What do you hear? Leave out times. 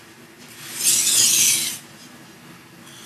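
A knife blade of HAP40 steel is drawn across a water-soaked whetstone in light deburring strokes, ending the sharpening of the edge.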